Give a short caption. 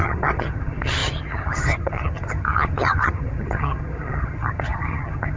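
Soft whispering and breathy murmurs close to a phone microphone, in short scattered bursts over a low rumble of wind and handling on the mic.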